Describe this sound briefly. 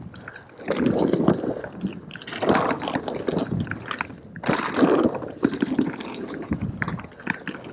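Mountain bike running down a dirt trail: the tyres crunch over dirt and roots and the bike rattles, in uneven surges with many small ticks and clatters.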